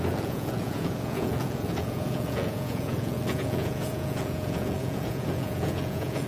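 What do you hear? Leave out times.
Small tourist train running along its track, heard from on board: steady engine and wheel noise throughout.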